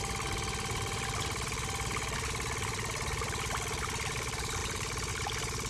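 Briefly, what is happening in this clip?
A small motor in a miniature model diesel engine runs with a steady buzz, belt-driving a toy water pump, while water pours into a small pond.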